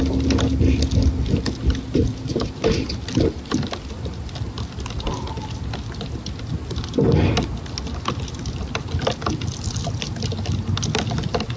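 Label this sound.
clicks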